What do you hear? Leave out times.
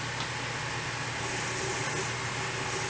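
Milling machine running steadily with a drill bit in its spindle, a constant motor hum.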